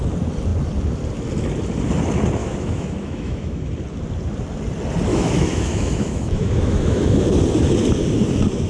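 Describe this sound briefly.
Sea surf washing against shoreline rocks, with wind buffeting the microphone.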